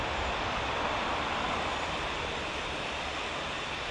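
Jet engines of an Airbus A320 rolling out along the runway after landing, heard from a distance as a steady, even rush of noise with a low rumble underneath.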